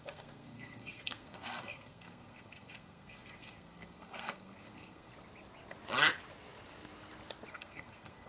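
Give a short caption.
Ducks quacking.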